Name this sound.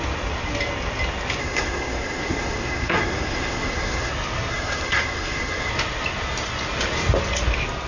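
glass jars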